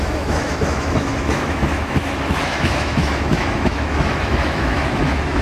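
Freight train of autorack cars rolling past: a steady low rumble with the wheels clacking and knocking irregularly over the rails.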